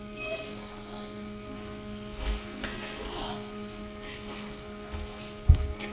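Steady electrical mains hum made of many fixed tones. Over it come a few dull low thumps, the loudest about five and a half seconds in, from a person opening a door and stepping up close.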